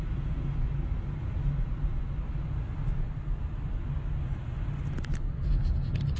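Steady low road and engine rumble heard inside a car's cabin while driving at speed on an expressway. A few faint light clicks come near the end.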